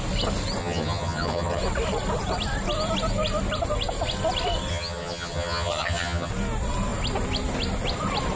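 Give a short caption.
A flock of Rhode Island Red and local chickens clucking, with many short, overlapping calls scattered all through.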